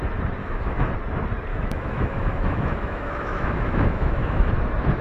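Motorcycle riding at low speed: a steady rumble of engine, wind and road noise on the on-bike microphone.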